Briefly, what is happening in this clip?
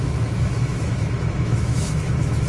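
Car engine idling with a steady low rumble, heard from inside the car with the door open.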